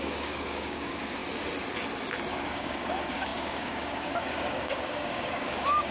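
Puppies play-fighting, giving a few short, faint high-pitched yips and squeaks, mostly near the end.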